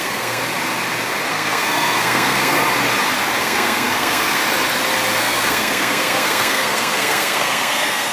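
City street traffic: a road vehicle's engine humming past along with tyre and street noise, loudest about one and a half to two and a half seconds in, the low hum fading out near the end.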